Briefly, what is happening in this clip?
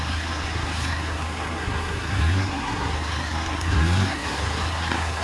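Hyundai Terracan's engine running low and steady while crawling off-road, with four brief revs as the throttle is pressed and let off.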